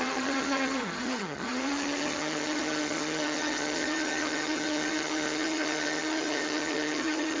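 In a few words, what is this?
blender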